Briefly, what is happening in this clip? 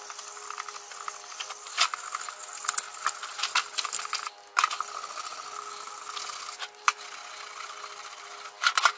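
Hand sanding of a painted sheet-steel tool box with 240-grit sandpaper.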